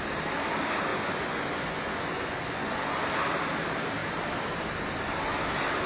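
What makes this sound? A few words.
rowing machine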